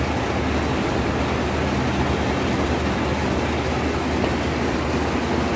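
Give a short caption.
Steady low hum with an even hiss from shop machinery running unchanged.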